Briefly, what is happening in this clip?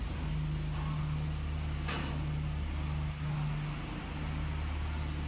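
A heavy engine running steadily with a low, even hum.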